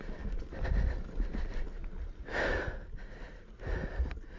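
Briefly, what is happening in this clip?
Mountain bike on a rough enduro descent: the tyres and frame rattle and knock over uneven ground, with a heavy rumble of wind on the microphone.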